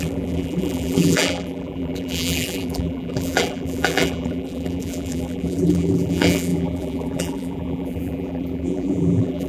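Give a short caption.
Metal fork and knife clinking and scraping on a glass plate, in about a dozen irregular sharp clinks.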